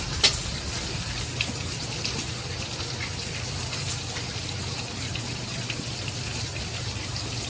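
Steady rain falling, with now and then a sharper drop tapping close by, the clearest just under half a second in.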